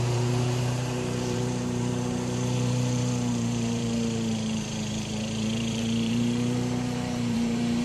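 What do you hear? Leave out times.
A motor or engine running steadily, its hum wavering slightly up and down in pitch.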